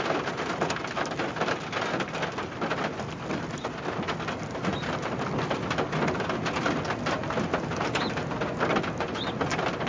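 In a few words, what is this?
rain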